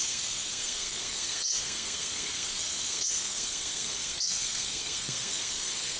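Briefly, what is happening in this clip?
Forest ambience: a steady, high insect drone.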